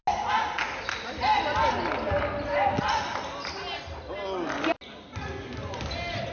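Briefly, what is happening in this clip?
Indoor basketball game sounds: the ball bouncing on the hardwood court, high sneaker squeaks and players' voices.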